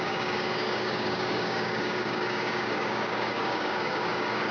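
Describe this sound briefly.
ProForm Crosswalk 395 treadmill running: a loud, steady whir of the drive motor and belt, with a few constant tones in it.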